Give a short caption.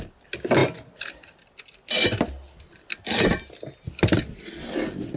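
Steel parts of a folding barbecue grill clanking and rattling as they are handled and lifted out of their box.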